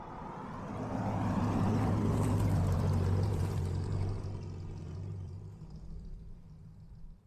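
1978 Ford Thunderbird's 400 cubic-inch big-block V8 driving past: the engine and exhaust grow louder as it approaches, peak with tyre hiss as it passes about one and a half to two and a half seconds in, then fade as it pulls away.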